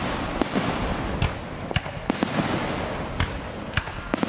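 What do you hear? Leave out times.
Fireworks display going off continuously.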